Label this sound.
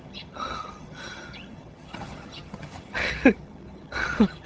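human voice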